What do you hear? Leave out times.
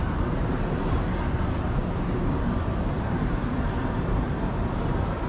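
Indoor shopping-mall ambience: a steady low rumble and hum with faint, distant voices.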